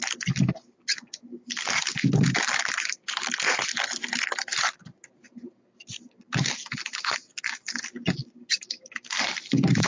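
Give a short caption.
Hands handling trading cards and foil pack wrappers: bursts of crinkling and crackling with quick card-on-card clicking, and a few soft thumps on the table.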